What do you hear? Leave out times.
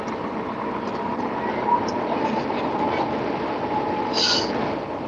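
Steady road and wind noise inside a moving car driving with a window open.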